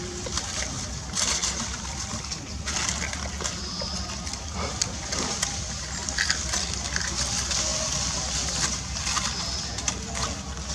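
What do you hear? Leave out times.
Macaque mother and clinging newborn shifting on dry leaves and rock: intermittent rustling and small sharp clicks over a steady high-pitched background hiss.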